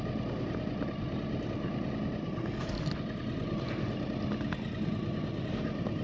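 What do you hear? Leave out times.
Suzuki outboard motor running steadily at trolling speed, a continuous engine hum with a thin steady whine over it. A few light clicks or knocks are scattered through it.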